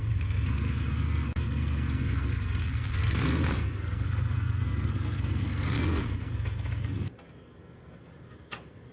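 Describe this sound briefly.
Sport modified race car engine running steadily with a low, even drone.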